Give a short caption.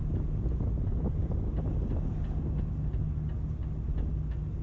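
Fishing boat's engine running with a steady low hum, with wind buffeting the microphone.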